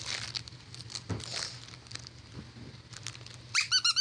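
Puppies scuffling in play on carpet, with soft rustling and light scratching, then a quick run of a few short, high-pitched puppy yelps near the end.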